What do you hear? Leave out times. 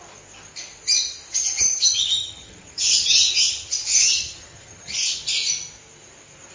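Lovebirds giving shrill, high-pitched chirps in quick bursts, several clusters of calls with short pauses between them.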